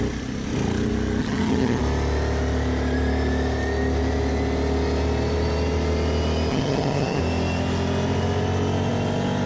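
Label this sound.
quad bike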